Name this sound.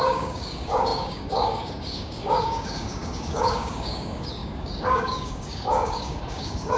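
dog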